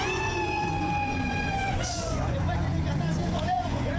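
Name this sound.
truck engine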